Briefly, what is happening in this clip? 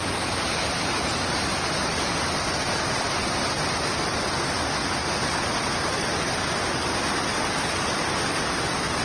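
Mountain creek cascading over boulders: whitewater rushing loudly and steadily.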